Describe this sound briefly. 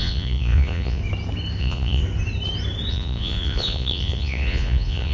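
Birds chirping, a run of short high notes that slide up and down in pitch, over a steady low rumble.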